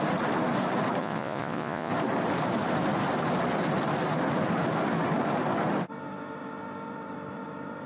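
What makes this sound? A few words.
rain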